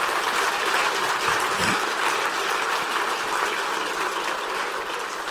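Audience applause, an even patter of many hands that slowly dies away toward the end.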